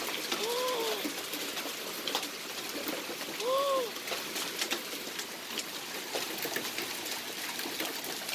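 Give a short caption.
Hailstorm of rain and quarter-sized hail pelting the yard and street: a steady hiss dotted with many sharp ticks of stones striking.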